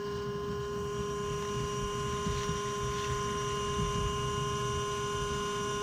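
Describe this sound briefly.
Everything Bee Vac bee vacuum running steadily, a constant motor hum with higher whining tones, its hose nozzle held against a cluster of honeybees to suck them off the comb.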